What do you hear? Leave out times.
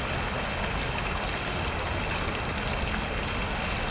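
Fountain water splashing steadily into its basin, from a jet arcing out of a frog statue and water spilling from a raised stone bowl, with a low rumble underneath.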